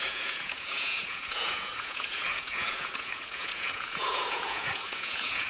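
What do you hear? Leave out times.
Mountain bike tyres rolling over a gravel road: a steady crunching hiss of loose stones, with frequent small clicks and rattles from the bike.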